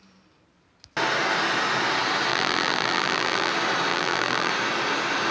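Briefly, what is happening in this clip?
Electric arc welding on a steel heating pipe.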